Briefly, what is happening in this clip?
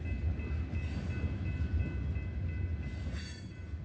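Freight train cars rolling past at close range: a steady low rumble of steel wheels on rail with scattered clicks and clanks. A steady high-pitched tone runs through it.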